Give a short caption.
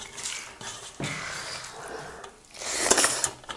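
Mealtime eating sounds: spoons lightly clinking on plates.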